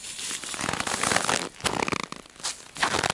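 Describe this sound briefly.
Crunching and rustling of hard, frozen snow and stiff winter clothing as a big burbot is picked up off the snow and hooked onto a hand scale.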